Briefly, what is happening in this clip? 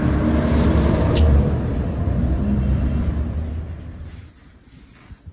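A steady low rumble with a few short, sharp snips of scissors cutting through plush fabric.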